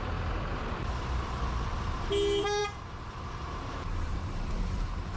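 A vehicle horn honks once, briefly, about two and a half seconds in, over a steady low rumble of wind and traffic.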